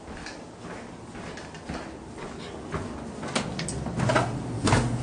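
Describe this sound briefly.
A door being handled and footsteps going down basement stairs.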